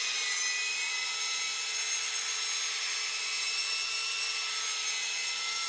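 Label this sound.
belt sander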